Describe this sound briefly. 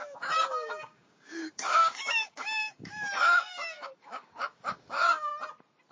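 A hen calling loudly and repeatedly, a rapid string of clucks and squawks, many rising and falling in pitch, with only brief pauses.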